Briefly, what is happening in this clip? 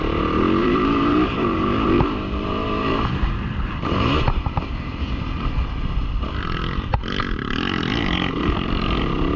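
A Yamaha YZ450F four-stroke motocross bike ridden hard around a dirt track, its engine pitch rising and falling again and again as it revs out and backs off. Wind buffets the microphone throughout.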